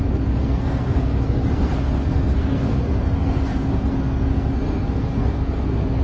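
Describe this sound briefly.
Interior sound of a Scania N230UD OmniCity double-decker bus on the move: its five-cylinder diesel engine and drivetrain drone steadily under road noise.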